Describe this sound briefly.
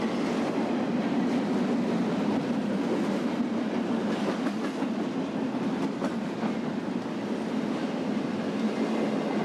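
Freight train cars rolling past on the rails, a loud, steady rumble of steel wheels on track.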